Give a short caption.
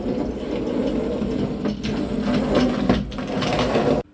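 A 00 gauge model tank engine running through the yard points: a faint whirring electric motor with wheels clicking over the rail joints.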